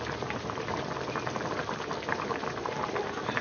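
Wok of cassava-leaf soup boiling steadily, bubbles popping in a continuous crackle.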